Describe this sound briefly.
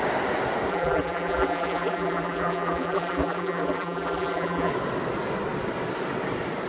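R32 subway train pulling into the station, wheels and motors rumbling loudly, with a whine that falls in pitch as it slows.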